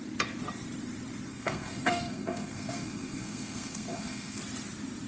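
Shallots, red bell pepper and mushrooms sizzling steadily in oil in a frying pan, with a few light clicks and taps as seasoning is shaken in from a jar.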